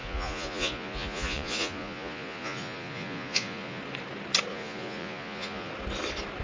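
Scattered sharp clinks and light knocks of small hard objects being handled, two louder clinks about a second apart near the middle, over a steady low hum.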